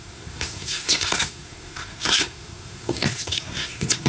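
Oracle cards being drawn and laid down by hand on a mat: a scattering of faint, short slides and soft taps of card stock.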